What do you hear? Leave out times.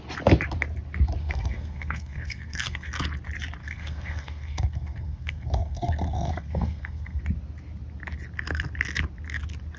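A cat chewing and crunching a dried sardine (niboshi): faint, irregular crunches.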